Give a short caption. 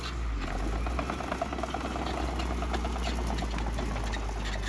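Diesel engine of heavy earthmoving machinery running steadily with a deep rumble and rattling over it.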